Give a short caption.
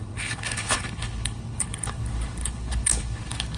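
Irregular sharp metallic clicks, clinks and short scrapes as a rear brake caliper bracket and its stainless pad clips are handled and pressed into place.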